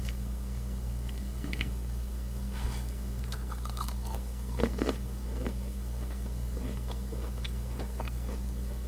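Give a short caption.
A person chewing a mouthful of syrup-soaked waffle, with faint, soft, repeated mouth clicks.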